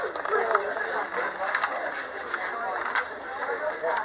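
Indistinct background voices, with paper rustling and crinkling as the pages of a colouring book are flipped.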